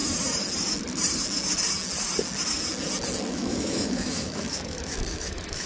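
Small spinning reel being cranked to play a hooked trout on ultralight tackle: a soft, steady gear whir over a steady high hiss.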